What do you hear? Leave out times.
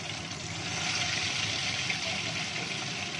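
Hot oil sizzling as chicken wings deep-fry in a saucepan.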